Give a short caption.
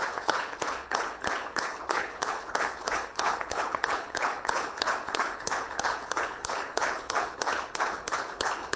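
Sustained applause from a hall full of people clapping.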